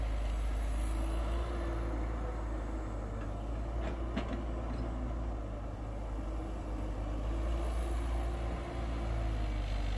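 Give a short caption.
Heavy diesel earthmoving machinery running steadily: the engines of an excavator loading a dump truck.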